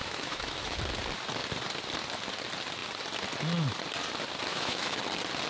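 Heavy rain falling on a camping tarp overhead: a steady hiss with many sharp drop ticks, and one louder tap about three and a half seconds in.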